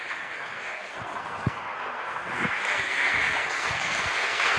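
Church congregation applauding, growing louder over the few seconds, with single claps standing out here and there.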